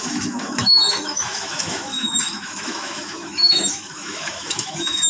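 Fingers mixing and scooping rice on a steel plate with small scraping clicks, then eating with wet chewing and mouth sounds. A louder peak comes about half a second in and another near three and a half seconds in.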